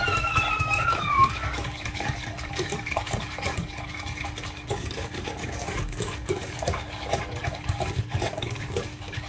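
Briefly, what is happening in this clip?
Wire whisk stirring chocolate pastry cream in a stainless steel saucepan, its wires scraping and clicking rapidly against the metal.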